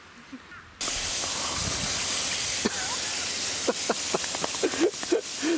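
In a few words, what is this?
puppy splashing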